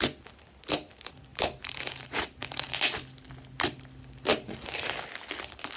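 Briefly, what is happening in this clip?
Hands squeezing, stretching and folding glossy slime: irregular wet crackles and sharp popping clicks as air pockets in the slime burst.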